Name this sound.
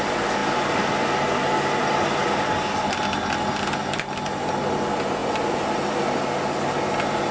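lathe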